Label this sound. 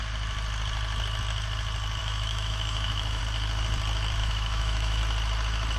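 tractor engine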